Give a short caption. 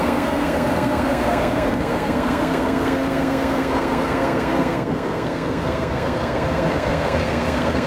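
Diesel freight locomotives passing close by, engines running and wheels rolling on the rails, in several clips joined by sudden cuts.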